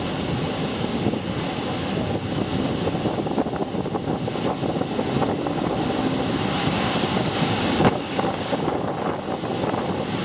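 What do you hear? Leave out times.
Loud, steady rush of the Moconá Falls' water pouring over the rock ledge into the river, with a boat motor running under it and wind on the microphone.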